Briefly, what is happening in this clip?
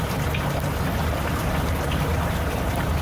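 Steady low rumble of an idling diesel truck engine, with a slight regular pulse, under an even hiss.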